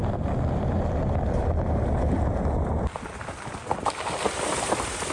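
Pickup truck driving on a gravel road with a steady low rumble; about three seconds in, it changes to the truck's tyre rolling through a muddy puddle, with hissing spray and repeated sharp splashes.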